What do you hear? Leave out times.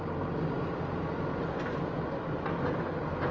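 JCB 3DX backhoe loader's diesel engine running steadily under hydraulic digging load.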